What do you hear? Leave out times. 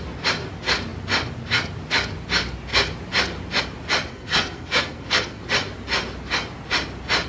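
A man doing breath of fire.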